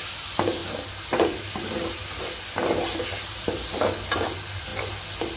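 Chopped tomatoes and spices sizzling in hot oil in a pan while being fried down (bhuna), with a spoon stirring them and scraping and knocking against the pan at irregular intervals.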